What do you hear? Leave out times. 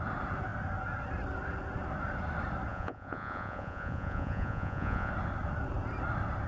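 A large flock of snow geese calling all at once, an unbroken din of high honks.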